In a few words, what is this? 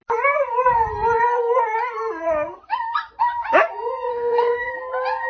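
husky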